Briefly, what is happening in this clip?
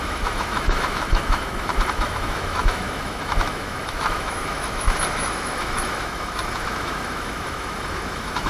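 Honda NC750 motorcycle's parallel-twin engine running low and steady.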